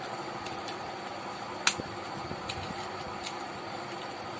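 Small screwdriver working on the screws of a Samsung Galaxy J7 phone's frame: a few faint ticks and sharp metal clicks, one about two seconds in and a quick pair near the end, over a steady background hiss.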